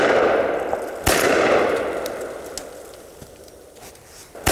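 Three shotgun shots fired up into a squirrel's dray: two about a second and a half apart, then a third near the end. Each report is followed by a long rolling echo through the woodland.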